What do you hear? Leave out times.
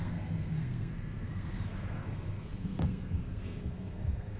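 Car cabin noise, a steady low engine and road rumble, heard from inside a taxi creeping through stop-and-go city traffic.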